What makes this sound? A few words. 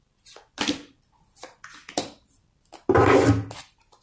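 playing cards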